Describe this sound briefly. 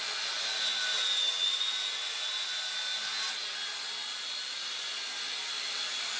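Cordless angle grinder fitted with a chainsaw carving disc, running and cutting grooves into a block of ash wood. Its steady high whine sags in pitch several times as the disc bites into the wood and picks up again.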